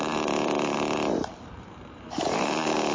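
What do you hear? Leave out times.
Miniature single-cylinder model engine running steadily.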